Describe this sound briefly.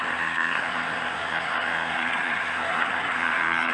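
Tandem paramotor's engine and propeller running steadily in flight: a constant drone made of many evenly spaced tones.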